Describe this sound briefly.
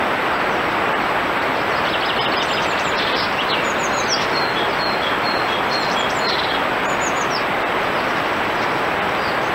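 Woodland birds singing over a steady hiss from a trail camera's microphone.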